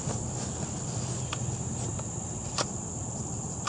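A few sharp metallic clicks as a Ruger 10/22 rifle's action is handled, three in all, the loudest near the end. Under them runs a steady high-pitched chirring of insects.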